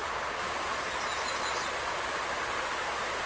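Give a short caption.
Shallow creek water running steadily, a constant even rushing wash.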